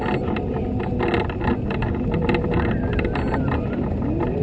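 Small motorized vehicle rolling along a paved path: a steady low rumble with fast rattling ticks, about five a second.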